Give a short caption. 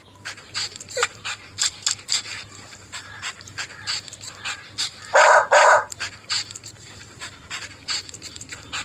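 Dog panting in quick short breaths.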